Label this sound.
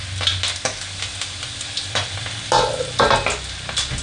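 deep frying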